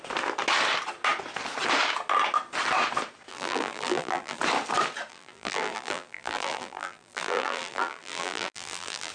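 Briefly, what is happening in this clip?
Irregular crinkling and rustling with scattered knocks.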